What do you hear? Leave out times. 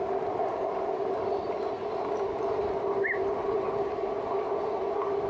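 A 2018 RadMini electric bike's geared rear hub motor whines steadily under way at cruising speed, over a steady rushing noise.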